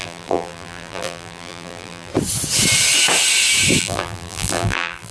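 Compressed air hisses for about two seconds while a tubeless mountain-bike tyre is inflated on its rim. It is surrounded by short knocks from handling the wheel and tyre, the loudest a sharp knock a little after four and a half seconds in.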